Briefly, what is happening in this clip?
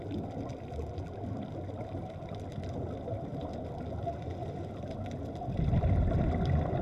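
Scuba diver's exhaled bubbles heard underwater through a camera housing: a steady muffled hiss with three swells of low bubbling rumble as the regulator exhausts.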